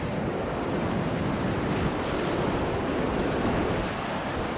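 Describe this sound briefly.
Whitewater rapids rushing and splashing steadily around a kayak, heard close to the water as waves break over the bow.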